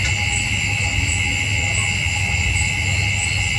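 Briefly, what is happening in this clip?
Steady chorus of forest insects: continuous high-pitched droning at a couple of pitches, with a faster pulsing layer higher up, over a low background hum.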